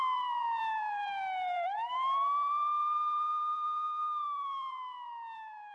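Police siren wailing: the pitch holds high, falls slowly over about two seconds, swoops quickly back up, holds, then falls again as the sound fades out near the end.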